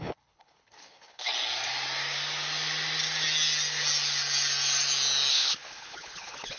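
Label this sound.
angle grinder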